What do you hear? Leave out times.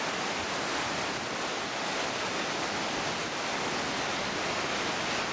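Sea surf breaking and washing in, a steady rush of water noise.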